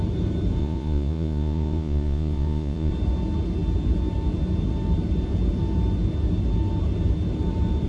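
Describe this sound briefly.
Cabin noise inside a Boeing 757-300 taxiing: a steady low rumble from the engines at idle and the aircraft rolling.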